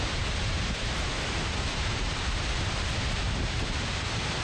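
Waterfall, a loud steady rush of falling water with no breaks.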